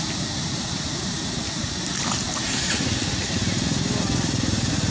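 A small engine running, with a fast low pulsing that grows louder in the second half; a sharp click about two seconds in.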